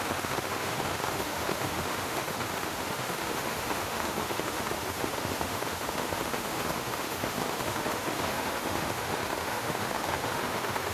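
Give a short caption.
Heavy monsoon rain falling steadily on trees and a waterlogged ploughed field, a dense, even hiss.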